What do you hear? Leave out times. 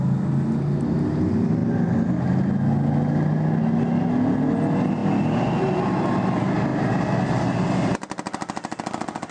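Type 90 and Type 74 main battle tanks on the move.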